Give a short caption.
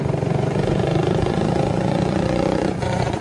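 Small single-cylinder motorbike engines running under way.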